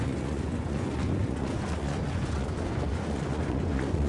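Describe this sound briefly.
Steady, deep rushing roar, a continuous rumble with no separate strikes or tones, fitting wind and snow sweeping over snowy mountain cliffs.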